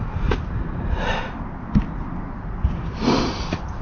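A man's audible breaths into the microphone, a soft one early and a louder one near the end, with two light clicks, over a low steady rumble.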